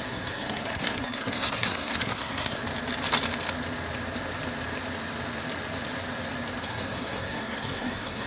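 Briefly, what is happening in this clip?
Instant noodles simmering in a pan of boiling water, a steady bubbling patter.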